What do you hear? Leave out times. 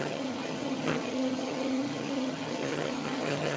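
Two-speed electric hand mixer running steadily at medium speed, its beaters whipping cream in a bowl.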